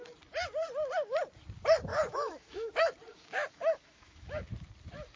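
A dog barking in quick, high-pitched yips: a rapid run of them, a second burst, a few single yips, then fainter ones near the end.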